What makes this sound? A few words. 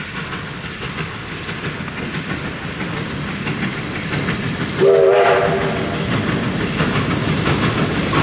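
steam train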